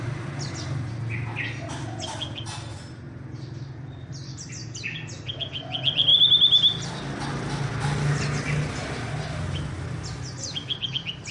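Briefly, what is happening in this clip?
Caged magpie-robin calling.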